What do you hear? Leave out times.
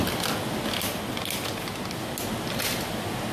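Metal spoon stirring a matcha latte in a ceramic mug, clinking against the inside of the mug at irregular intervals, about eight light clinks over a steady background hiss.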